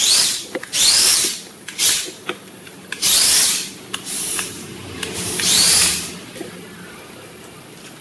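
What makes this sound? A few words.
RC car motor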